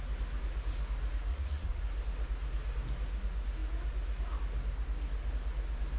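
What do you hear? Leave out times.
Steady low rumble of wind buffeting an action camera's microphone, over the even hiss of a cruise ship's churning wake water.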